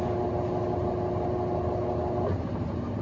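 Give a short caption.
Colormaq LCA12 top-loading washing machine spinning between rinses.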